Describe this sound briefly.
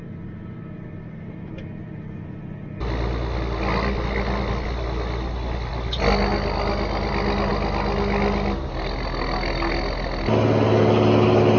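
Tractor engine running under load while a bale processor shreds a bale and blows bedding into a barn.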